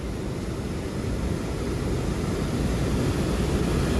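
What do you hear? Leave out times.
Steady rush of river water spilling over a weir, slowly growing louder.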